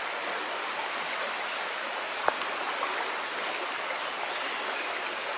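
Shallow stream running over rocks, a steady, even wash of water, with one sharp click about two seconds in.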